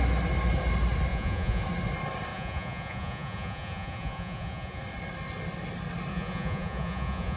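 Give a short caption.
Boeing 717's two rear-mounted Rolls-Royce BR715 turbofan engines running as the jet rolls away down the runway.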